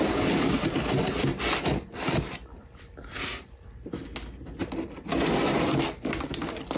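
A folding knife cutting the packing tape along the edges of a cardboard shipping box: scraping and crackling of tape and cardboard with small clicks, in two stretches with a short quiet pause in the middle.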